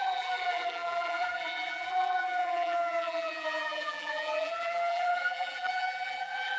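Siren wailing, its pitch sliding slowly down for about four seconds, then rising back and holding steady.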